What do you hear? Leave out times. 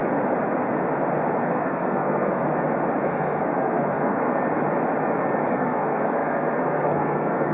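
Steady hum and rush of a standing Meitetsu Panorama Super electric train's rooftop air-conditioning and auxiliary equipment, heard at the platform beside the car.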